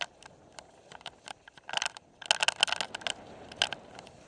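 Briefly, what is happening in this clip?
Bicycle ridden fast down a rough dirt forest trail: the bike and its camera mount rattle and clatter in loud bursts over the bumps, with quieter stretches between.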